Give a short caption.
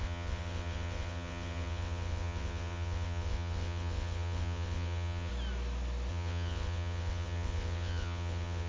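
Truck engine running steadily.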